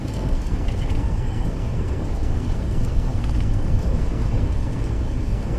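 Vande Bharat Express running at speed, heard from inside the coach as a steady low rumble, with a few faint ticks.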